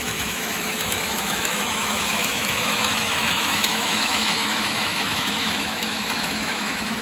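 HO-scale Life-Like ATSF Dockside 0-4-0 model locomotive running along the track with its boxcars, a steady whir and rolling rattle. It grows louder about two and a half to four and a half seconds in as it passes close by, over a steady hiss.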